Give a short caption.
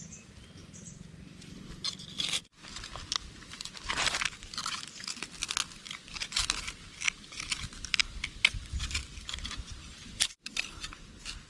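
A small pruning saw blade scraping and digging into dry, crumbly soil around a sapling's roots, in bursts of quick, crunching strokes.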